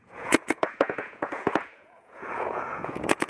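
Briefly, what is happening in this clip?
Paintball markers firing fast strings of shots, burst after burst with short breaks, over a steady background noise.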